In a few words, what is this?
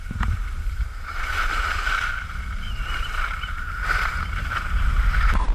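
skis on snow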